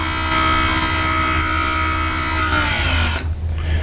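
Truth Hardware Sentry II operator motor running steadily as it drives the skylight or window closed during a soft reset, then winding down in pitch and stopping about three seconds in.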